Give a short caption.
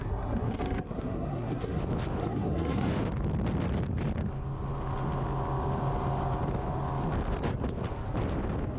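Outboard motor running hard as a rigid inflatable boat planes at speed, with the hull slapping through chop and spray and wind buffeting the microphone.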